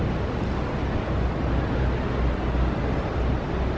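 Wind buffeting the microphone: a steady low rumble that swells and fades unevenly, with a wash of outdoor noise over it.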